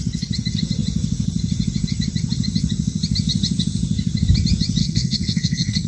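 Insects chirping in rapid trills, over a low, fast-pulsing rumble.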